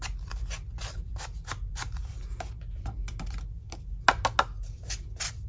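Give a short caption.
A sponge brushing loose gold leaf flakes off a paper card.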